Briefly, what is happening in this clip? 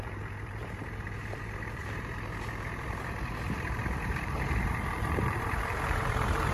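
Ford 7.3 L IDI V8 diesel idling steadily while warming up after a cold start.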